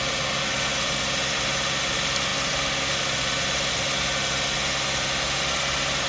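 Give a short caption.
Car engine idling steadily under a constant hiss.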